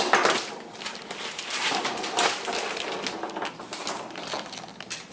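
A dog crunching and gnawing on a frozen raw chicken foot: a dense run of cracks and crunches, loudest just after it starts.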